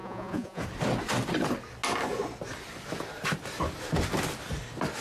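A string of short, sharp knocks and clatters, about seven of them spread over a few seconds, the loudest about one and a half seconds in.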